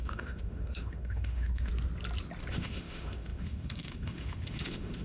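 Handling noise: scattered light clicks and knocks over a low, steady rumble.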